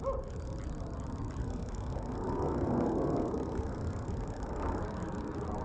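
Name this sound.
fishing reel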